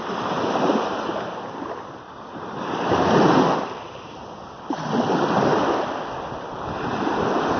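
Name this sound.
sea waves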